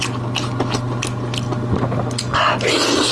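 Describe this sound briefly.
Close-miked eating sounds: meat bitten off a bone slathered in spicy garlic sauce.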